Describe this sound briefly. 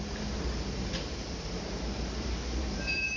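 Steady low machinery hum of a truck workshop.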